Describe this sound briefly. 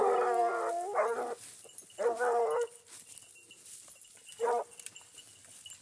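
Basset bleu de Gascogne hounds giving tongue while working a scent line.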